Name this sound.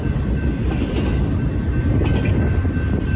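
freight train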